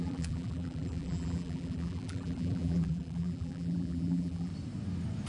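Steady low rumble of a motor vehicle's engine running nearby, with a couple of light metallic clicks as a steel pick pries the shield off a small ball bearing, and a short hiss near the end.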